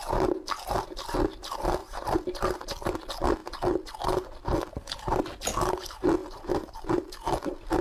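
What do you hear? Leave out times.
Hard clear ice cubes crunched and chewed between the teeth, close up.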